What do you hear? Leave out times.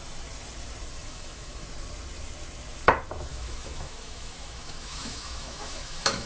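Rice noodles sizzling in a wok of simmering sauce while a wooden spatula stirs and scrapes them against the non-stick pan.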